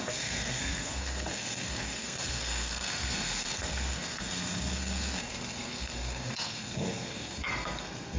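Lobster tails sizzling in hot fat in a stovetop griddle pan: a steady frying hiss that thins out in the last few seconds, with a few sharp clicks near the end.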